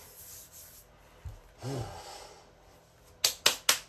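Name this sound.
sanding sponge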